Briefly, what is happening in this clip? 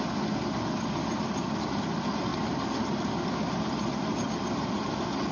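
Kartar TAF 360 crawler-track rice combine harvester running loud and steady while cutting and threshing rice.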